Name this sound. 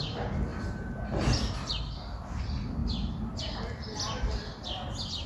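bird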